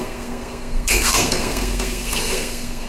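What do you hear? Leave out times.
A steel spoon scraping and knocking against a metal kadai while stirring chicken pieces in masala, three strokes over a faint hiss.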